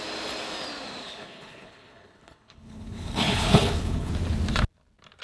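Cuisinart electric hand mixer beating egg whites, its motor whine falling in pitch and dying away as it is switched off about half a second in. Then a soft rustling hiss of sugar being poured into the bowl, with a brief tap about three and a half seconds in, cut off abruptly near the end.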